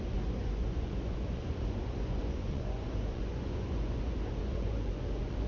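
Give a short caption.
Steady rush of water pouring over a broad stepped river weir, an unbroken low noise.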